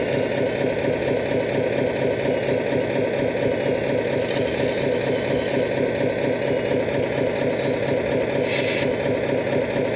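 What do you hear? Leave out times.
Radio-controlled model excavator working, a steady engine-like drone with a fast, even pulse.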